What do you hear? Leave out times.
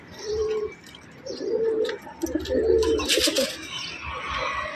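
Domestic pigeons cooing repeatedly, low and rolling.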